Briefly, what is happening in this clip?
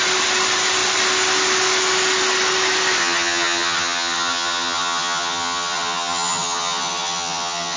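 Stand-mounted electric diamond core drill running steadily under load as its water-cooled diamond core bit cuts into a concrete floor, a constant motor whine over loud grinding noise.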